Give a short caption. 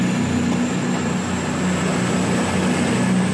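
CrossCountry Voyager diesel multiple unit's underfloor diesel engines idling.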